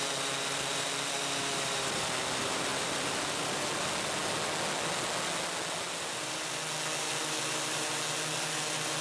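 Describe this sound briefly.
Onboard sound of a coaxial eight-rotor MikroKopter multicopter (Koax-Quadro X8): its electric motors and propellers whirring steadily, several pitches shifting as the motors change speed.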